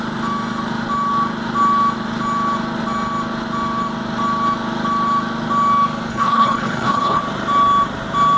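Boom lift's motion alarm beeping: a steady series of evenly spaced, high single-tone beeps, over the steady drone of an engine running.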